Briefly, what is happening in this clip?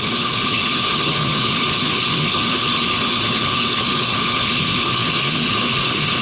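Small motorised grinding stone running at speed with a steady high whine and hiss, while the tip of a 1.0 mm drill bit is held against the stone to resharpen it.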